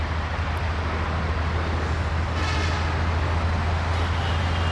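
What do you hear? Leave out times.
Two-stroke EMD diesel-electric locomotive running with a steady low drone that slowly grows louder.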